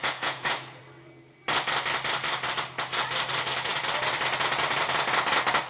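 Twin-barrelled WWII anti-aircraft gun firing in rapid automatic bursts. A short burst ends about half a second in; after a brief pause a long continuous burst runs for about four seconds and stops near the end.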